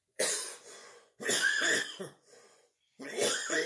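A man coughing in three bouts: a sudden first cough about half a second in, a second bout a second later, and a third near the end.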